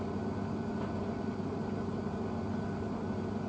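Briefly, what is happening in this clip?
Blomberg WNF9448 front-loading washing machine in its final high-speed spin, the drum turning at a steady speed with a constant motor whine and hum.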